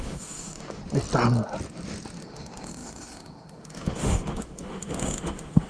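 Ultralight spinning reel being cranked to bring in a hooked peacock bass, its gears clicking, with a sharp knock right at the start and thicker clicking in the last couple of seconds.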